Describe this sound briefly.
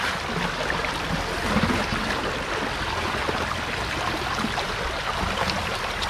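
Steady rush of running floodwater.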